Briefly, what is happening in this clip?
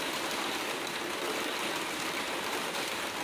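Hard rain pattering on a skylight window, a steady, dense patter of countless drops striking the pane without let-up.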